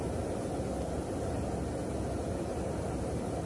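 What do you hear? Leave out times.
Deep, steady rushing noise of a refuelling tanker's engines and slipstream in flight, heard from aboard the tanker.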